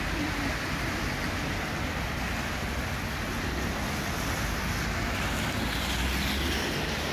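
Steady hiss of heavy rain mixed with car tyres on a wet road. It swells about five and a half seconds in as a vehicle passes.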